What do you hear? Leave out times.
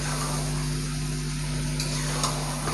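Fried potatoes being stirred in masala in a metal kadai with a spatula. The oil and spices sizzle steadily, with a few light knocks of the spatula against the pan, as the potatoes are sautéed in the masala.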